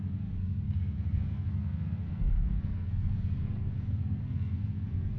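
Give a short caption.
Steady low rumbling drone with a hum of several low tones.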